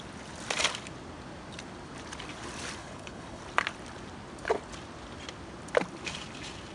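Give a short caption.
Shallow river running steadily.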